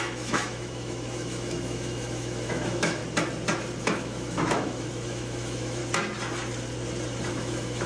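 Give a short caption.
Cooking-oil filtration machine's pump running with a steady low hum as it circulates fryer oil through its filter. Scattered sharp metal clanks and taps sound over it.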